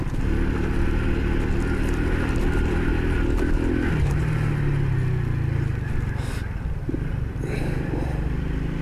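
Small motorcycle's engine running while the bike is ridden over a rough dirt road. Its pitch drops about four seconds in as the revs fall, and it then runs on at a lower, steady note.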